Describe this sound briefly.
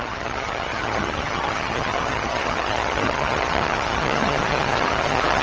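Shallow woodland brook flowing over stones.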